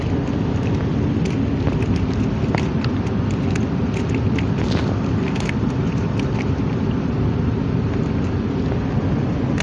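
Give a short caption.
Small rustles and clicks from a mesh keep net full of fish being handled, over a steady rumbling background noise.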